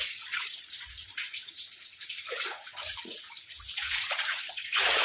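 Tilapia splashing and flapping in the shallow water left in a drained concrete pond as a hand scoops them into a plastic basket, with a few soft thumps. The splashing turns much louder about five seconds in.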